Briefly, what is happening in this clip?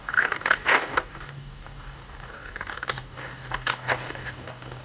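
Scissors snipping through a thin water-transfer decal sheet.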